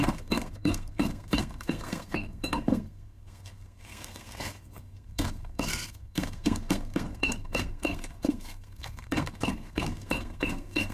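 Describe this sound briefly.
Pestle pounding burned phone circuit boards in a mortar, crushing the brittle boards.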